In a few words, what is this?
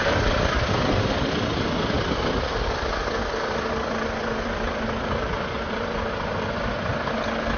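truck engine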